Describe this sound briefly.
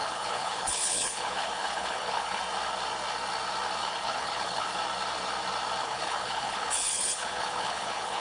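Grinding wheel of a Foley chainsaw-sharpener running steadily while sharpening a sawmill bandsaw blade, with short hissing bursts several times as the stone bites into a tooth gullet and throws sparks.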